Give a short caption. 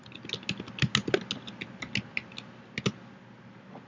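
Computer keyboard typing: a quick run of about a dozen keystrokes, followed later by a few single mouse clicks.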